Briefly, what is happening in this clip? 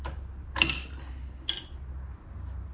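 Metal clinks and knocks of a spanner on the milling machine's collet chuck nut as the chuck is loosened and taken off the spindle.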